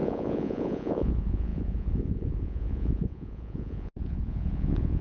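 Wind buffeting the microphone, a heavy low rumble that sets in about a second in, with a brief dropout about four seconds in.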